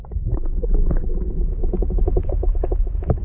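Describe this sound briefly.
Shallow sea water sloshing and splashing right at the microphone, sounding muffled, over a low wind rumble.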